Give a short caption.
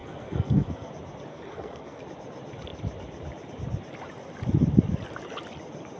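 Wind on the phone's microphone over shallow seawater: a steady hiss.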